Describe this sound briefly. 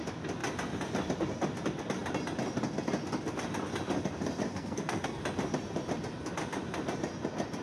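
Freight cars rolling past at close range: steel wheels clattering over the rail joints in a steady clickety-clack.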